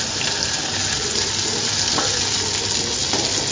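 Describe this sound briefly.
Turmeric-coated potato pieces sizzling steadily in hot oil in a non-stick kadhai, turned with a wooden spatula that taps the pan lightly a few times.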